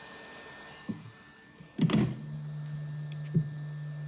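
A heat gun blowing, which cuts out with a knock about a second in. A loud sharp knock follows about two seconds in, and then a steady low electric hum.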